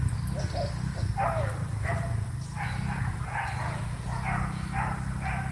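Dog barking in the distance: a faint series of short barks, a little under one a second.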